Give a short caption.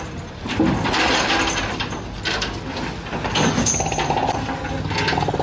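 Street noise with several knocks and scrapes, and a vehicle engine running.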